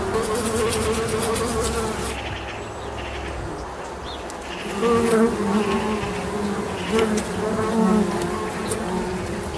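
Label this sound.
bumblebee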